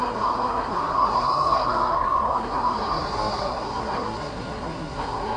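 Loud steady rushing noise with a wavering high whine over it, cutting off suddenly near the end.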